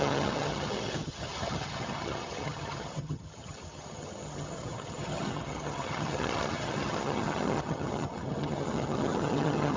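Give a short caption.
Ocean surf washing up a sandy beach.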